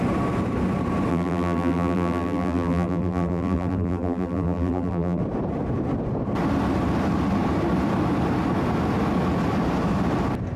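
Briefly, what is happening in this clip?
Tour boat under way: a steady engine drone mixed with the rush of wash and wind.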